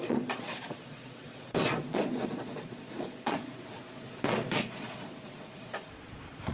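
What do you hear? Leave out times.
Bandsaw cutting a thick pine block, a steady noisy hiss with a high whine over it, broken by a few short pauses as the wood is fed and turned.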